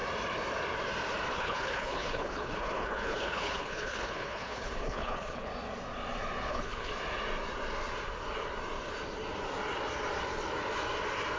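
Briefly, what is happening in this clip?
Fixed-wing aircraft engines running loudly and steadily, with a whine that slowly wavers up and down in pitch.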